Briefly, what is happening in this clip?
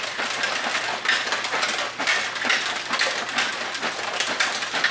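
Plastic shaker bottle of liquid drink mix shaken hard.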